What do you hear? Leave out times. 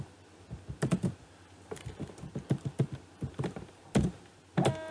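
Typing on a computer keyboard: irregular key clicks.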